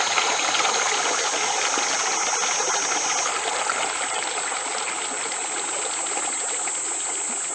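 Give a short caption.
River water rushing and splashing over rocks in a shallow rapid.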